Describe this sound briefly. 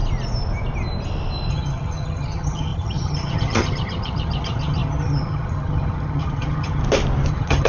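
Axe chopping wood.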